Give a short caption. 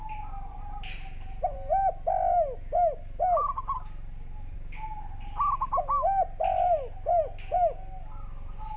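Spotted dove and collared dove cooing in turn, each phrase a quick run of several coos.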